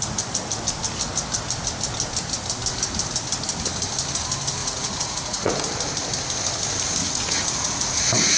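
A fast, even, high-pitched ticking of about eight pulses a second, with a sharp knock about five and a half seconds in. Near the end a Blue Stars firework fountain catches, and a loud hiss of spraying sparks starts up and keeps growing.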